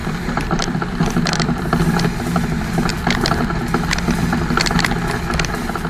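Cummins M11 inline-six diesel in a 1995 Freightliner FLD112 running at a steady engine speed as the truck drives along loaded with a 58,000-pound steel coil. Heard from outside the cab, with wind and road noise and scattered sharp clicks and rattles.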